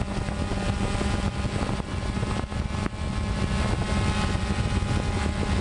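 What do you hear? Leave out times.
DJI Phantom quadcopter's electric motors and propellers, heard through the GoPro mounted on it.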